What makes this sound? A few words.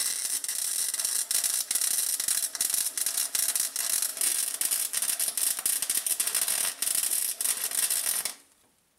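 welder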